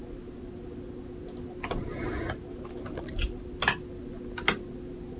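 Computer mouse clicks and keyboard key presses: a scattering of faint, sharp clicks, starting about a second in, over a faint steady hum.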